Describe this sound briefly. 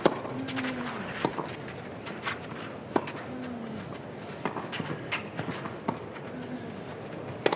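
Tennis rally on a clay court.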